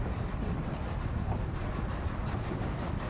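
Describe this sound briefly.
Durango & Silverton narrow-gauge passenger coach running along the track: a steady rumble of wheels on rail, with occasional sharp clicks as the wheels cross rail joints.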